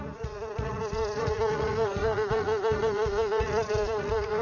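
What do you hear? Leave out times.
Housefly buzzing: a steady drone whose pitch wavers slightly.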